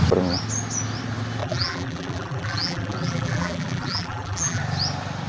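A small bird calling over and over: short, high, rising chirps, about two a second.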